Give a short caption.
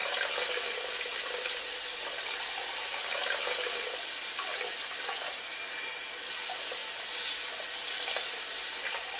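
Handheld bidet sprayer jetting a steady stream of water into a toilet bowl.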